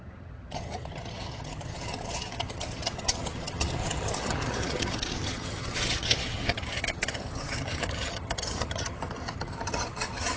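City street traffic: cars driving past on a wet road, with engine rumble and tyre noise. The sound gets suddenly fuller about half a second in.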